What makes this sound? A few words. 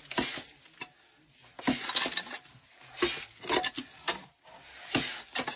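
pick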